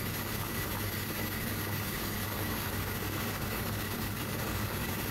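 Water at a full rolling boil in a small saucepan over a gas flame: a steady, even hiss.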